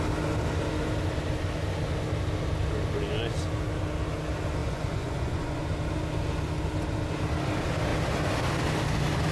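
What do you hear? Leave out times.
Lincoln 1116 conveyor pizza oven running hot: the steady hum and air rush of its blower fan and conveyor drive, with a steady tone over the hum.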